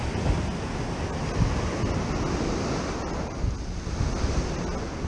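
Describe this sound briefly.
Ocean surf breaking and washing against the foot of a concrete seawall.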